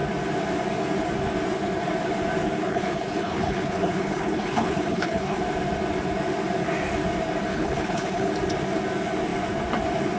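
Steady mechanical hum from running shop equipment, unchanged throughout, with a few faint light metallic clicks from the piston, wrist pin and spiral locks being handled, around four and a half seconds in and again near ten.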